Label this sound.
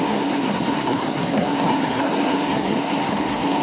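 race car engine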